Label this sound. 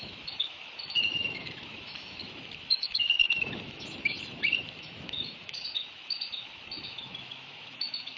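bird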